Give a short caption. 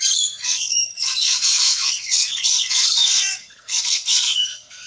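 A flock of rainbow lorikeets chirping and squawking, in dense runs of shrill screeching broken by a few short lulls.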